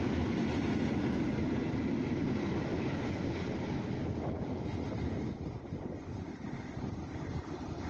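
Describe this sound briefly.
Horn of an engineering train.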